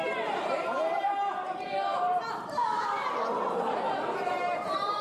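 Women's voices shouting and straining in long, wavering cries, several overlapping at once, with no clear words.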